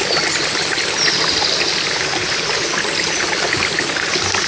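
Steady rushing outdoor background noise, with a few faint high chirps.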